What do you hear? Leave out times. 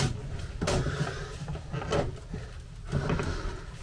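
Irregular clicks, taps and knocks as an MGB heater box's cover and parts are handled and pressed into place by hand.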